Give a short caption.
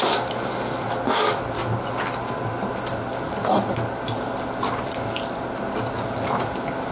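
Close-miked eating noises from a man eating omurice with a spoon.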